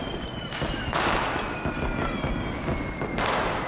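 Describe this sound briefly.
New Year fireworks.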